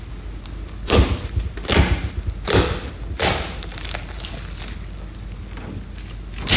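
Thick glittery slime squeezed and poked by hand, giving five sharp pops: four about a second apart in the first half, then one more near the end.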